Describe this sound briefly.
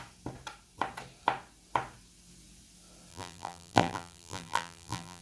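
Kitchen knife chopping soft eggplant pulp on a cutting board: irregular knocks of the blade against the board, a few much louder than the rest.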